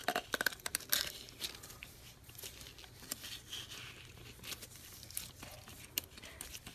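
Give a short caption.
A rag rustling and rubbing over the metal housing of an air impact wrench as it is wiped clean, with scattered light clicks and knocks as the parts are handled.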